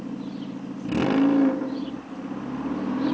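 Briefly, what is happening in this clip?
Vauxhall Astra 1.4 16v four-cylinder petrol engine heard at the tailpipes through an Irmscher double backbox and a 2-inch straight-through centre section.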